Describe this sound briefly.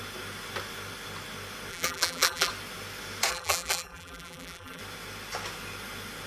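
Kitchen range-hood extractor fan humming steadily.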